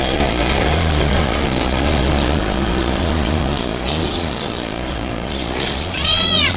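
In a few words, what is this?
cat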